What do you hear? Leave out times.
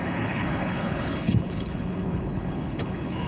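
Steady road and tyre noise inside a moving car's cabin.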